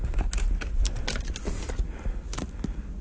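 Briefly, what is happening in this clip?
Footsteps crunching and scuffing through snow in an irregular run of short knocks, over a steady low wind rumble on the microphone.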